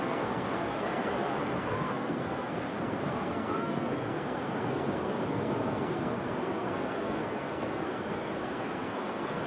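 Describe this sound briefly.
Sea waves breaking and washing up a sandy beach: a steady surf hiss.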